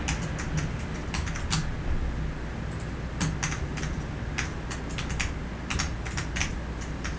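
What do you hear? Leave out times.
Irregular clicking of keys being typed on a computer keyboard, with short runs and pauses, over a low steady hum.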